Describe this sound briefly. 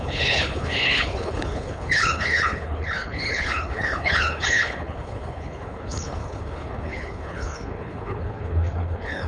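Australian magpies calling.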